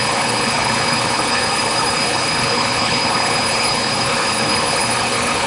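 Cheap vacuum cleaner running steadily, drawing air through a perforated MDF clamp bed that holds a board down by suction. It makes an even rushing noise with a thin, steady high whine.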